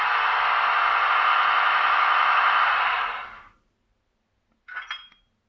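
Zimo sound decoder in a Roco H0 class 111 electric locomotive model playing a steady locomotive running noise through its small loudspeaker while the model stands still. The noise fades out about three and a half seconds in, and a short hiss follows about five seconds in.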